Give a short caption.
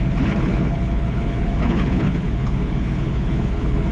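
John Deere 3046R compact tractor's diesel engine running steadily under snowblowing work.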